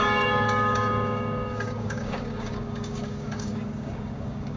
Kungsholmen, Stockholm, Suecia - town hall bells
Les dotze en punt a l'Stadshus.
Stadshus at twelve o'clock.
Las doze en punto en Stadhus